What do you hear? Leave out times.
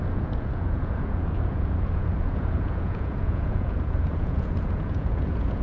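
Steady city street ambience: a continuous low traffic rumble with faint scattered ticks.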